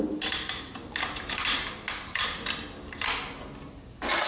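Light metal clicks and rattles, about ten irregular strikes with a louder rattle near the end, from tightening the blade bolt of a Bosch GKS 140 circular saw with its wrench while the spindle lock is held.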